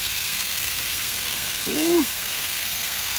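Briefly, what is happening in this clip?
Chicken, sausages and ribs sizzling on the grates of a gas grill as sauce is brushed on: a steady hiss.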